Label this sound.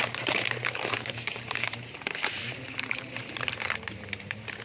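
plastic bag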